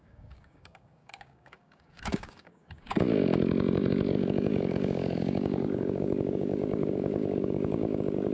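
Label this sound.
chainsaw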